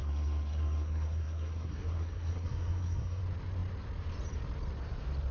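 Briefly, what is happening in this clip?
A steady low rumble runs throughout.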